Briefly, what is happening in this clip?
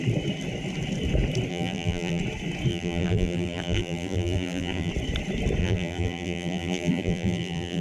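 Underwater sound through a camera housing during a scuba dive.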